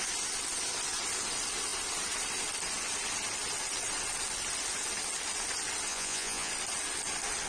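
Mutton curry with potatoes and papaya sizzling steadily in oil and masala in a kadai while a spatula stirs it. This is the dry-frying (kosha) stage, before any water is in the pan. The sizzle drops away at the very end.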